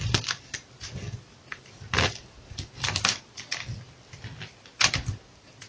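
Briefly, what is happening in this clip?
Paper craftwork being handled on a table: irregular taps, clicks and paper rustles as a white bone folder is pressed along a paper band and set down.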